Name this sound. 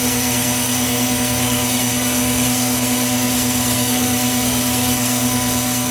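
hum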